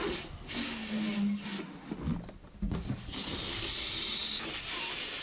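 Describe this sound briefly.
Electric balloon inflator blowing air into latex balloons in surges of loud rushing hiss.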